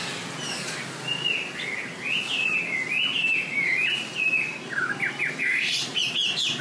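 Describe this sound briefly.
Chinese hwamei (Garrulax canorus) singing.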